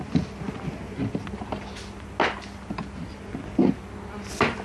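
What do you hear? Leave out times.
Honeybees buzzing around the hives as a steady low hum, broken by about half a dozen sharp knocks and clicks.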